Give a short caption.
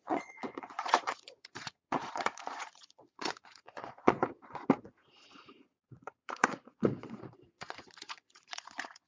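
2016 Limited Football trading card boxes being handled and opened by hand: irregular crinkling, tearing and cardboard taps, with a few brief pauses.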